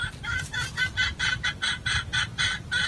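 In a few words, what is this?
junglefowl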